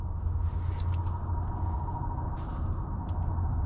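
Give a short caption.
A steady low hum with a thin, steady high tone under it, and a few faint, scattered clicks and rustles from a small pocket ice-fishing rod and reel being worked while playing a fish.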